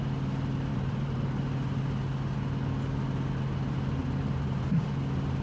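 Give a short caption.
Interior running sound of an Isuzu Erga diesel city bus: a steady low engine drone holding one pitch throughout.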